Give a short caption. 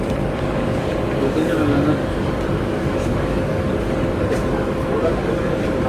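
Steady background noise with a constant hum and faint voices in the background.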